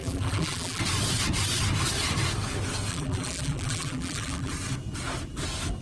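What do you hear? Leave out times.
High-pressure water jets of a Washworld Razor touchless car wash spraying against the windshield and body, heard from inside the car.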